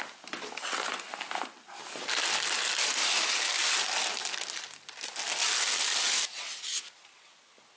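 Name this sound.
plastic packaging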